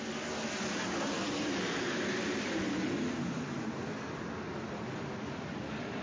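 A pack of 410 sprint cars racing past on a dirt oval at full throttle, their methanol V8s blending into one dense engine noise. It swells as the field goes by, loudest about two and a half seconds in, then eases.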